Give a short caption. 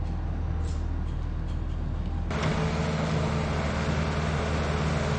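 A skid-steer loader's diesel engine running steadily as it lifts manure out of a spreader.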